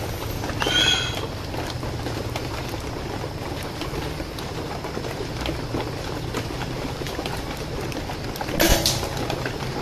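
A single shot from a moderated air rifle near the end: one sharp crack with a short tail, fired while sighting the rifle in at a longer distance.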